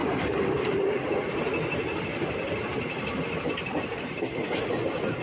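Train running along the track, heard from aboard a coach: steady wheel-and-rail rumble with occasional sharp clacks from the rails, more of them in the second half.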